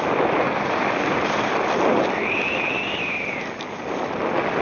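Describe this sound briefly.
Skis scraping and chattering over hard, chopped-up piste snow through repeated turns, the noise swelling with each turn.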